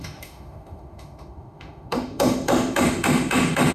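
Hammer striking metal: seven quick ringing blows, about four a second, starting about two seconds in, after a few faint clicks.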